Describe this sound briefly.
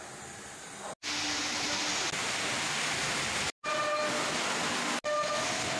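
Steady hissing machine noise, with three brief dropouts where the footage is cut.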